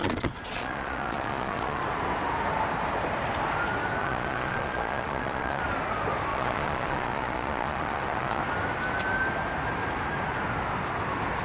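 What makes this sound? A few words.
siren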